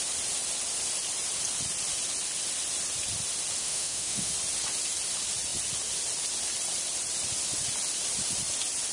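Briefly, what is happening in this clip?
Ice pellets (sleet) falling steadily, a continuous high hiss.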